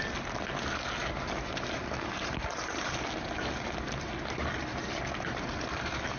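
A wooden spoon stirring a thick tomato sauce with onions and peppers in a metal pot, with a few light knocks of the spoon against the pot, the sharpest about two seconds in, over the steady hiss of the sauce cooking.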